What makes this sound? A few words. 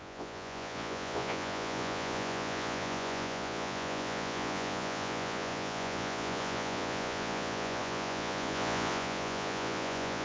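waterfall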